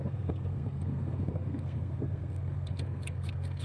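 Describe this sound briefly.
Wind buffeting the microphone over a steady low rumble.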